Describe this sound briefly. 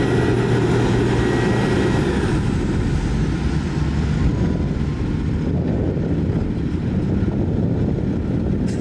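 Shantui crawler bulldozer's diesel engine running steadily under load while pushing sand.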